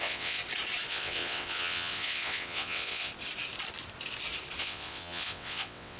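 Paper and cardstock rubbing and rustling as a tag is slid in and out of a pocket in a handmade scrapbook mini album: an irregular run of short, scratchy strokes.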